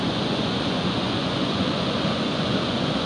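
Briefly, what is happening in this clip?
Atlantic ocean surf, waves of about 2 to 3 feet breaking and washing up the sand in a steady rush of noise.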